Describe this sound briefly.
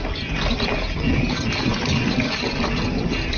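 Full-suspension mountain bike coasting down a rough dirt trail: the rear freehub ratchet clicking, with a steady irregular rattle of chain and frame and tyre noise over the ground.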